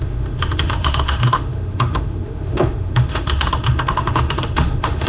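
Typing on a computer keyboard: quick runs of keystrokes starting about half a second in, a few scattered taps, then a longer dense run near the end as a username and password are entered.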